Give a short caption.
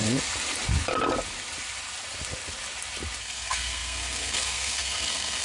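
Pork medallions and halved apples sizzling in oil in a frying pan on a portable gas stove.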